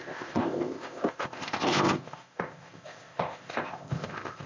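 Corrugated cardboard flaps of a shipping case being handled and folded back: rubbing and scraping of cardboard with several light knocks, loudest about two seconds in.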